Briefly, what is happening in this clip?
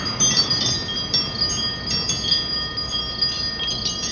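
Light metallic chimes tinkling irregularly over faint, steady high ringing tones.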